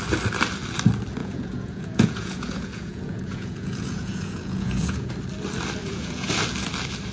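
Plastic stretch wrap crinkling and rustling as hands pull at it and at the plastic packing straps around a cardboard carton, with a few sharp clicks, the loudest about two seconds in.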